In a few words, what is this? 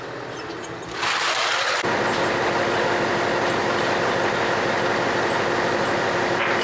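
impact wrench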